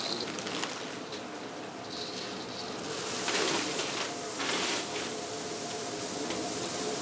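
A steady rushing hiss of hulled sunflower seeds pouring, first into a stainless steel bowl and then, from about two and a half seconds in, in a brighter, harsher stream from the bowl into a large wok of red chili paste.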